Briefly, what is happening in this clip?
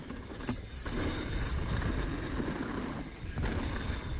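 Mountain bike riding down a dirt trail: steady rolling noise of the tyres over dirt and stones, broken by several louder jolts from bumps.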